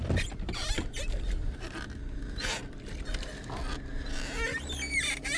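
Clicks, knocks and creaks of a Minn Kota bow-mount trolling motor being unlatched and swung down into the water, over a low steady hum, with a short wavering squeak about four and a half seconds in.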